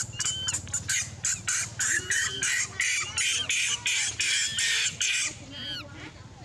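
An animal giving a rapid run of harsh, noisy calls, about three a second, with higher chirps mixed in; the calls stop about five seconds in.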